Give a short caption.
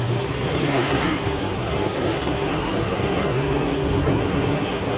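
Jet airliner engine noise, a steady rushing sound that grows gradually louder.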